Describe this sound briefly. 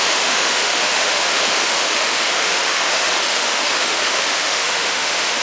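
Ocean surf breaking on a rocky shore, a steady hissing wash without distinct single wave crashes.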